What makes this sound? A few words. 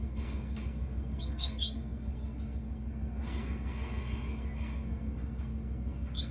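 hum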